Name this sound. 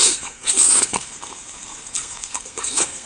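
eating noodles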